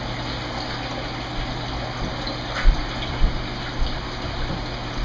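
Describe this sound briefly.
Water running steadily into an acrylic aquarium sump as it is filled for a leak test.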